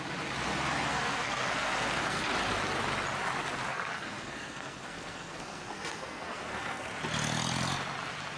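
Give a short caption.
Motor vehicle engines running past.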